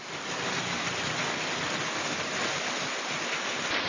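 Heavy rain falling, a steady hiss that fades in within the first half second.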